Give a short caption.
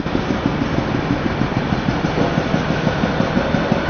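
Steady low rumble of a large vehicle passing close by.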